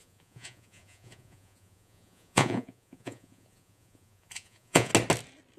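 A few sharp clicks and knocks from a die-cast model car, a screwdriver and a plastic display base being handled and set down on a tabletop: one at the start, a couple around two and a half seconds in, and a quick cluster near the end.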